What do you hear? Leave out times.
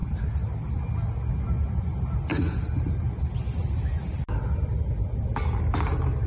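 Steady high-pitched insect chirring, crickets or cicadas, over low outdoor rumble.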